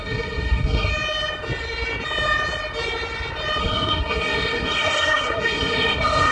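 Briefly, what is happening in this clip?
Two-tone sirens of an ambulance and a fire engine driving past, switching back and forth between a high and a low pitch.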